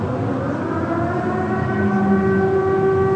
sirenes testing
every wednesday of each month, at 12, all the sirenes of the city are sounding for a test